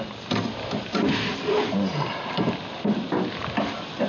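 Metal tongs rubbing a paper towel across hot gas-grill grates, a scratchy scraping broken by sharp clacks of the tongs striking the bars about every second or two.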